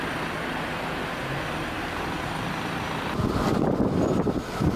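Steady road-traffic noise. About three and a half seconds in, louder irregular gusts of wind start buffeting the microphone.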